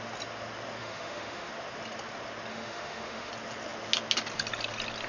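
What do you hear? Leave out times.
Liquid poured from a plastic bottle into a glass soju bottle.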